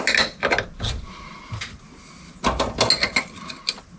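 Wrench clicking and clinking against the brake line fittings on a brake master cylinder as the lines are loosened. The small metal knocks come in two bursts, one near the start and one about two and a half seconds in.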